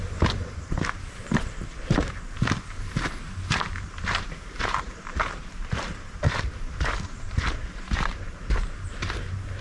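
Footsteps of a hiker walking steadily on a dirt and rock forest trail, about two steps a second.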